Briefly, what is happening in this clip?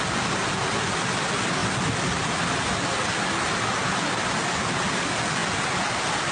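Heavy tropical downpour: a steady, loud hiss of torrential rain pouring onto flooded ground.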